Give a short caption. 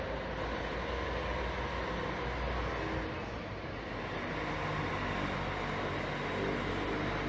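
Diesel engine of an intercity coach running as the coach drives slowly across the terminal yard and pulls up close.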